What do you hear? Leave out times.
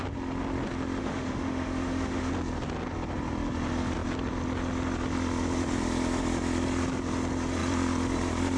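Trail motorcycle engine running at steady low revs while riding over a rough, stony track.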